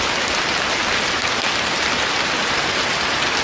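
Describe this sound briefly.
Steady rain, an even hiss with a few sharper drop ticks.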